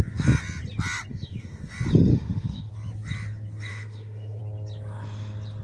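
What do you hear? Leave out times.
A flock of birds circling overhead, calling over and over in short cries.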